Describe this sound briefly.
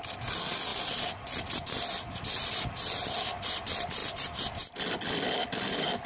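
Wood lathe spinning a rough wooden blank, its motor humming.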